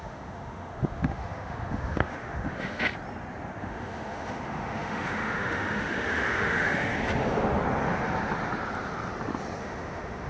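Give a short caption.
A car passing on a nearby road.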